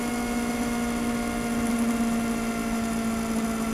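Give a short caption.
2021 Kawasaki Ninja ZX-6R's 636 cc inline-four on its stock exhaust, running steadily at highway cruise. Its note slowly drops in pitch as the engine speed eases off.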